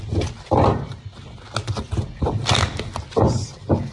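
Tarot cards being handled and shuffled in the hands, giving several irregular sharp slaps and taps.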